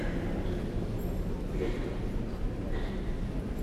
Soundscapes > Indoors
Christmas mass: recorded 12-24-25 with mixpre 6 mkii and low microphones location Milano, italy
church, people, voices